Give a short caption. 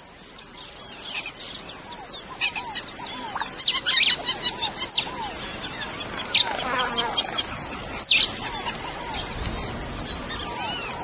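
Outdoor nature ambience: birds chirping in short, quick calls over a steady high-pitched insect drone.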